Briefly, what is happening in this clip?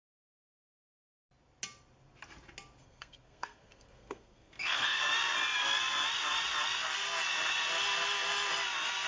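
Electric drill spinning a mixing attachment through dough in a metal bowl.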